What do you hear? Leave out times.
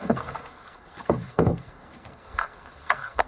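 A scatter of irregular knocks and rustles as a wooden bow stave and its cord are handled.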